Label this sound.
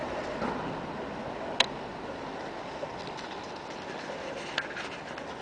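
outdoor ambience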